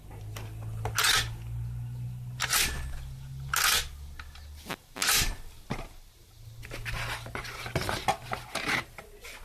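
Four sharp clacks, a second or so apart, as the action of a magazine-fed AR-style shotgun is worked by hand, followed by softer rustling handling noise as a long box magazine is picked up.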